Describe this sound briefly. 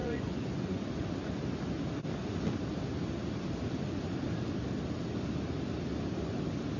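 Steady, even rush of flowing river water, with no breaks or strikes.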